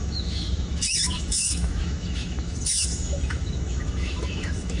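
Three short, shrill squeaking calls from an animal: two about a second in, half a second apart, and a third near three seconds in, over a low steady hum.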